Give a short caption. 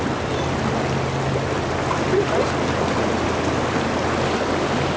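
Steady rush of a swollen river in flood.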